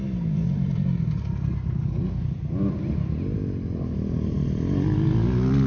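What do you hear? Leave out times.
Several motocross motorcycles racing together, their engines revving up and down over and over as the riders accelerate and shift. The engines overlap continuously.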